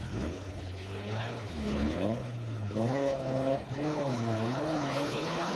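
Land Rover Freelander engine revving hard, rising and falling over and over, as it drives up a steep muddy slope with its wheels spinning.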